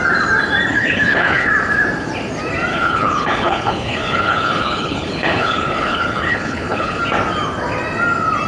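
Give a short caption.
Birds calling.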